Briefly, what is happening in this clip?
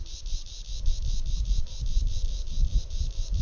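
An insect calling in a continuous high-pitched trill of rapid, even pulses.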